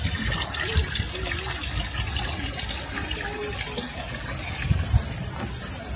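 Water trickling steadily, a soft, even splashing hiss.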